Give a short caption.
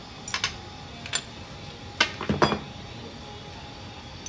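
A string of light metal clinks and taps as a flat metal bar knocks against the steel fixture plates on a Ford Model T engine block.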